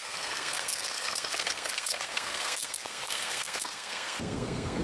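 Rough, typhoon-driven sea: a high hissing wash full of crackles for about four seconds, then an abrupt cut to a lower, steady rush.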